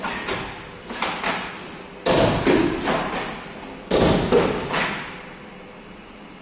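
Karate gi snapping and bare feet slapping and stamping on a wooden floor during the kata Enpi: several sharp snaps in the first two seconds, then two loud thuds about two and four seconds in, each echoing in the hall.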